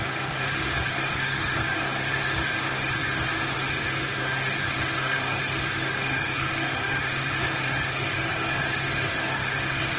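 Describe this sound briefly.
Electric stand mixer running steadily with its dough hook kneading wet focaccia dough in a stainless steel bowl: a constant motor hum with no change in speed.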